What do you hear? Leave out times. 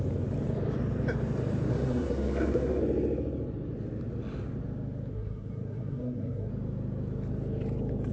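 Straight-piped (catless, muffler-deleted, stock resonator) 2013 Hyundai Genesis Coupe 2.0T turbocharged four-cylinder. It runs first with its pitch rising and falling.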